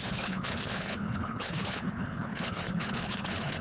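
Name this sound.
MIG welder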